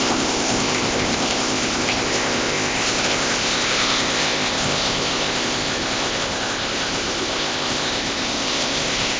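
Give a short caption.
Unusually heavy rain pouring down steadily, a dense, even hiss.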